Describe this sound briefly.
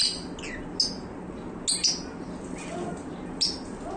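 Lutino peach-faced lovebirds chirping.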